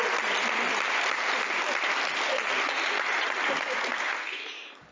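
Audience applauding, many hands clapping, dying away about a second before the end.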